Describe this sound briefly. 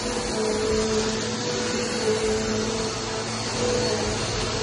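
Upright vacuum cleaner running steadily over a low-pile area rug, its motor holding an even hum over the rush of suction. A few short clicks come through as it passes over crumbs on the rug.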